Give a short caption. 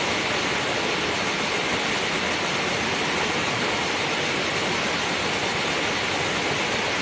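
Steady rushing noise of flowing water, even and unchanging throughout.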